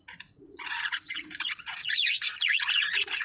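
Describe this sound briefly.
Several budgerigars chirping and chattering in quick bursts of high notes, with short pauses between bursts.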